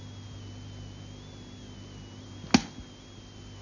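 Steady low hum and hiss of the recording, with a faint wavering high whine, broken by one sharp click about three quarters of the way through.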